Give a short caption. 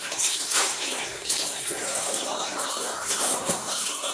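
Water running and splashing steadily, with scattered clicks and knocks of things being handled.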